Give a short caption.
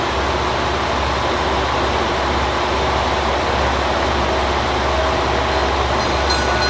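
JR Kyushu KiHa 185 diesel railcar idling at the platform: a steady low engine hum under the station's general noise.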